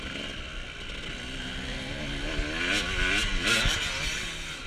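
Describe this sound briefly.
Dirt bike engine revving up and down continually as it is ridden, its pitch rising and falling with the throttle.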